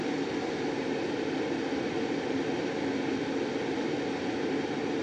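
Car's air conditioning blowing steadily, an even rushing noise with no change.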